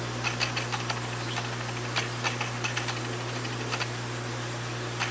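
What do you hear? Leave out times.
Steady low hum of running aquarium pumps, with irregular light clicks and ticks scattered over it.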